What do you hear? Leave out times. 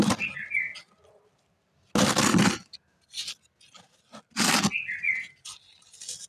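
Hard, dry balls of clay soil and sand crunching and crumbling as rubber-gloved hands crush them over loose soil.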